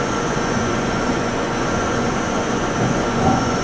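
Okuma & Howa Millac 561VA CNC vertical machining center running a program with no tool in the spindle: a steady hum with a few thin whines as the spindle turns at about 1,000 RPM and the axes position. The machine runs really smooth.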